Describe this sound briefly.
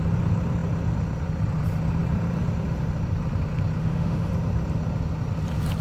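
JCB backhoe loader's diesel engine idling steadily while the machine stands still.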